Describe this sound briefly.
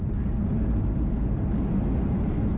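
Steady low rumble of a Boeing 737-800 airliner's engines and airframe.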